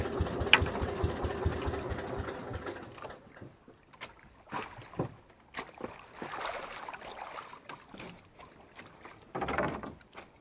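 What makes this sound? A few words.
boat engine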